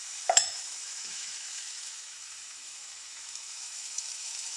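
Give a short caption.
Crepe batter sizzling in a hot buttered frying pan, in two long stretches that start and stop abruptly.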